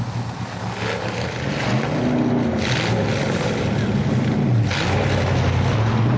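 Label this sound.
car engine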